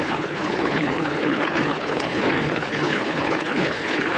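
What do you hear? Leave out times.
Fat bike rolling along a packed-snow trail: a steady crackling, crunching noise of the wide tyres on snow, with rumble from the bike itself.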